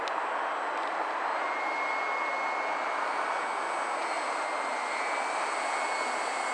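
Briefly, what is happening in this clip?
Motor and propeller of a HobbyKing Pietenpol Air Camper V2 radio-controlled model plane in flight.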